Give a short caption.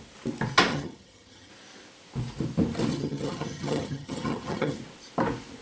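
A kitten scuffling with a hand on wooden floorboards: paws and claws scrabbling and knocking on the boards in flurries of short taps and scrapes.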